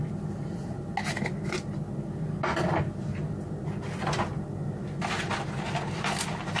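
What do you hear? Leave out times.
A can of baking powder shaken and tapped over a plastic bowl of raw chicken pieces, giving a few short taps.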